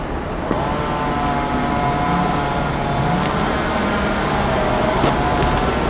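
Motor vehicle running steadily over a low rumble, with a whining tone that starts just after a short click about half a second in.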